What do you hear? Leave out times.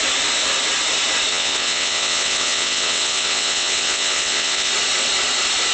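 Homemade electric-motor bandsaw sawmill running steadily, its Wood-Mizer 1.25-inch band blade cutting lengthwise through a log as the saw head is pushed along the track.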